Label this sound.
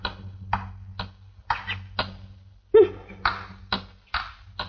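knocking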